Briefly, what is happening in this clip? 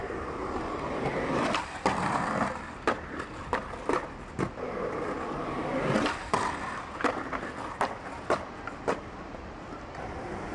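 Skateboard wheels rolling over rough pavement, broken by repeated sharp clacks of the board's tail popping and the board slapping down on landings.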